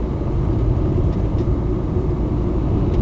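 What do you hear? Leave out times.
Car driving along a narrow asphalt road at about 55 to 65 km/h, heard from inside the cabin: a steady low rumble of tyres and engine, with a few faint ticks.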